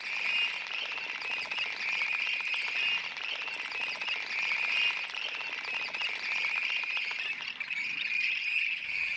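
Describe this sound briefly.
A dense, steady chorus of high calls from the marsh, strongest in one narrow high band.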